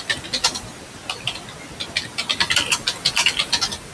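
Typing on a computer keyboard: quick, irregular key clicks, a few scattered keystrokes at first, then a faster run in the second half with one louder keystroke near the end.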